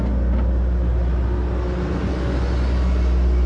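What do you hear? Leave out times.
Heavy diesel excavating equipment running steadily, with a John Deere 120 excavator digging out dirt and roots. A few sharp knocks and cracks stand out over the engine drone, from the bucket working the ground.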